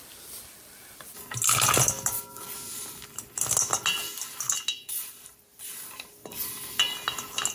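Julienned carrot being tipped off a wooden cutting board into a stainless steel mixing bowl, with clatter and clinks against the metal bowl. The loudest burst comes about one and a half seconds in, another about two seconds later, and lighter clinks follow near the end.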